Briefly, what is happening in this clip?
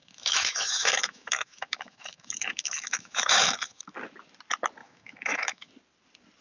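Straps of a JAS knee flexion brace being adjusted by hand: short, rasping rips of hook-and-loop fastener and handling noise in irregular bursts.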